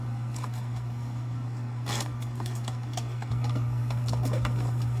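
A run of light, irregular clicks and taps over a steady low hum. The hum gets louder about halfway through.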